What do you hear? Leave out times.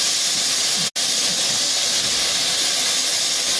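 A standing 1916 Decauville narrow-gauge steam tank locomotive letting off steam.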